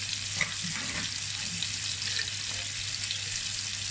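Beef burger patties frying in oil in a nonstick pan: a steady sizzle, with a low steady hum underneath.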